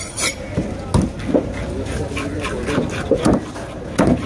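Heavy curved cleaver chopping at a whole octopus on a wooden block: a run of sharp, irregular knocks of the blade on the wood, with a close pair near the end.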